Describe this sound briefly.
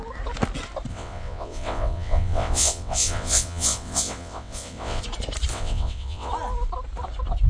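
Domestic chickens clucking in short, wavering calls.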